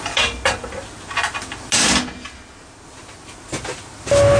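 Club hammer knocking on a welded sheet-steel battery box: a few lighter knocks, then one loud ringing strike about two seconds in. A steady hum starts just before the end.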